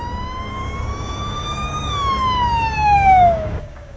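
A siren wailing over a low rumble. Its pitch climbs slowly for about two seconds, then falls, and it drops away suddenly near the end.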